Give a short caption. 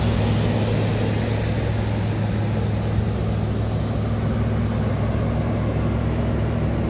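Small-block 350 V8 of a 1979 Chevrolet Corvette running at a steady fast idle while still warming up, before the idle has settled down.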